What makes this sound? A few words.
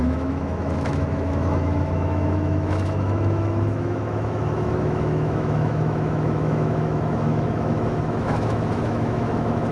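bus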